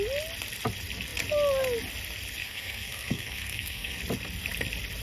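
A few light ticks and soft pattering as a seasoning is sprinkled by hand from a small jar onto sliced onions on a wooden board, over a steady outdoor hiss.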